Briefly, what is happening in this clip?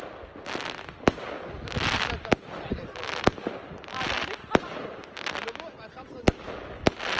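Aerial fireworks going off: dozens of sharp bangs at irregular intervals.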